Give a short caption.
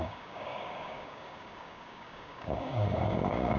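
A woman snoring.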